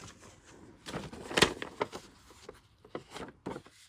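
Loose sheets of paper rustling and shuffling as they are handled and layered into a stack, with a sharper paper snap about one and a half seconds in.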